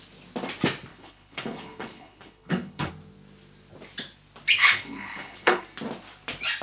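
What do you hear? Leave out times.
Handling noise while swapping acoustic guitars: a scatter of light knocks, bumps and rustles as one guitar is put down and another is picked up, with movement around a small room.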